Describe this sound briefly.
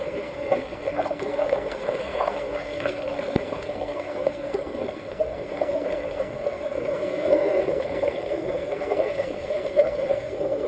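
Muffled underwater pool ambience recorded from below the surface: a steady murky wash of water noise with scattered small clicks and knocks from the swimmers' movements.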